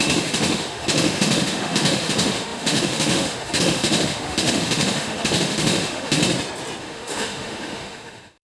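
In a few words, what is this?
train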